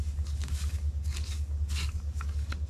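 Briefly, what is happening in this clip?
A wooden stick scraping, prodding and raking through dry pine needles and forest soil, in irregular scratchy, crackling strokes, over a steady low hum.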